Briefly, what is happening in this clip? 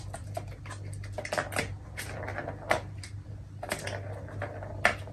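Kittens batting a plastic ball-track tower cat toy: irregular clicks, taps and rattles as the balls knock around the tiered plastic track and paws strike the toy. A faint steady low hum runs underneath.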